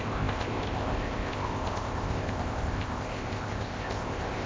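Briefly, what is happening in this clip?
Water splashing steadily in a public stone fountain, an even hiss with a low rumble underneath.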